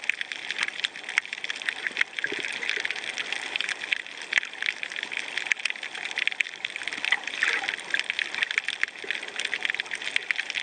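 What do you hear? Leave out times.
Underwater coral-reef ambience: a dense, steady crackle of countless tiny snaps, as from snapping shrimp. A few faint, short, lower knocks come through it.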